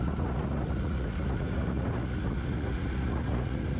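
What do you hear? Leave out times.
Wind rushing over the microphone of a moving motorcycle, with the bike's engine running steadily underneath.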